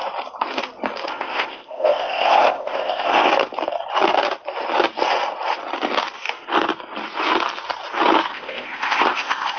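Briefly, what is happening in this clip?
Ice chunks coated in matcha tea powder being bitten and crunched between the teeth, a dense run of irregular crisp crunches and crackles as the ice is chewed.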